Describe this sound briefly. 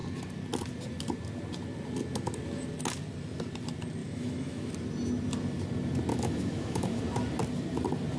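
Scissors cutting through glued wooden ice cream sticks: a dozen or more sharp cracks at irregular intervals as the blades snap through the wood, over a steady low rumble.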